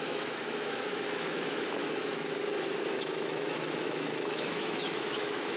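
Steady engine hum holding one pitch, with a few faint short high chirps over it.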